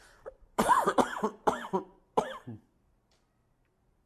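A man coughs four times in quick succession, starting about a second in.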